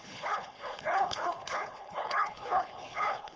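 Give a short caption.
A pack of English hounds barking at a treed bear.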